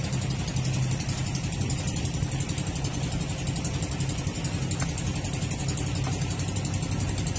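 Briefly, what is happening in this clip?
Fishing boat's engine running steadily with an even, unbroken hum.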